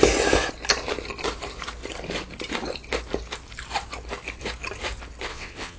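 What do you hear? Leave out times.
Close-up wet eating sounds of bulgogi hot pot with glass noodles: chewing and slurping of noodles and broth.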